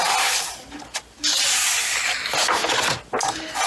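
Paper pages of a coloring book being turned and pressed flat by hand: two soft rustling swishes of paper with a couple of light taps.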